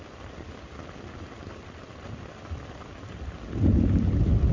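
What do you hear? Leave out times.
Heavy rain falling steadily on a tent, with thunder rumbling in.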